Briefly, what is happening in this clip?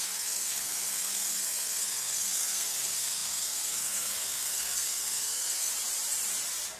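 Water spraying steadily from a handheld sink spray nozzle onto a print in a stainless-steel sink, rinsing excess oil paint off a gumoil print.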